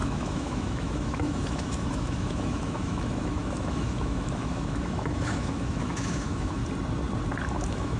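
Chicken in tomato sauce simmering in a frying pan: a steady bubbling with many small scattered pops as the sauce, thinned with water, comes to the boil.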